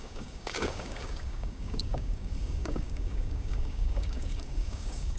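Wind buffeting the camera microphone on an open boat, a steady low rumble, with a few light clicks and knocks as fishing tackle is handled.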